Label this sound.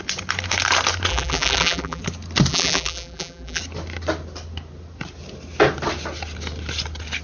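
booster pack wrapper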